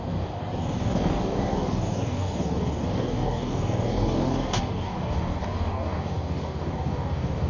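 Several rental go-kart engines running in an echoing kart hall, a little louder for a few seconds, with one sharp clack about four and a half seconds in.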